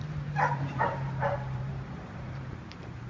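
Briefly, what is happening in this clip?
Dog giving short, sharp barks.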